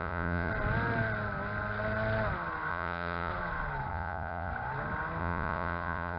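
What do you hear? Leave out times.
Foam RC F-15 model plane's motor and pusher propeller running as a steady whine, heard up close from a camera mounted on the plane.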